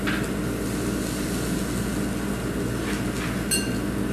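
Steady low machine hum with one light clink about three and a half seconds in.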